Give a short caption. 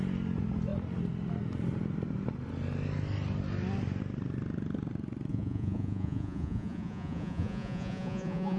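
A small engine running close by, a loud steady low drone that lasts the whole time.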